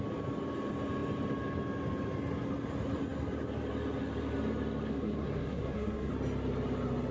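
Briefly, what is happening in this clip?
Yanmar 1160SR turbo tractor's diesel engine, with straight exhaust, running steadily under load while driving.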